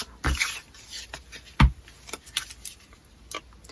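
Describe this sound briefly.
Cut card-stock gift tags being gathered and shuffled by hand on a cutting mat: faint paper rustling with a few light taps.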